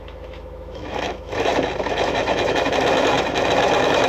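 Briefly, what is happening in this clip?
Victoria Nuzstitch ZZ-570 front oscillating-shuttle sewing machine sewing a straight stitch.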